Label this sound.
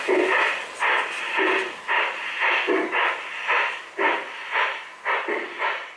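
model train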